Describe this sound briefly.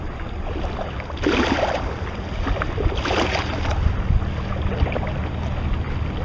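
Outdoor wind and water at a lakeshore.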